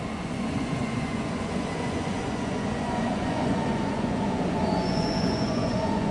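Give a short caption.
Electric passenger trains moving through the station, growing steadily louder.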